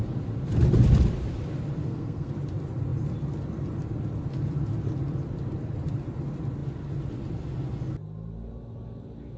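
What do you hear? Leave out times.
Steady low rumble of a car's engine and tyres on a wet road, heard inside the car.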